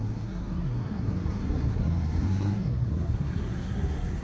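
City street traffic: cars and motorcycles running through an intersection at close range. One engine's pitch rises and falls near the middle.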